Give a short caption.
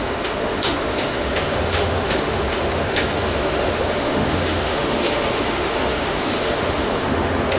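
Cucumber vade deep-frying in hot oil in a steel kadai: a steady sizzle.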